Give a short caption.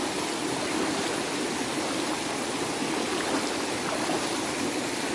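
Shallow, rocky river running fast over stones.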